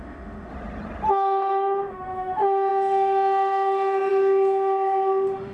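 WAP-4 electric locomotive sounding its horn as it approaches: a short blast about a second in, then a long blast of about three seconds, over the rumble of the oncoming train.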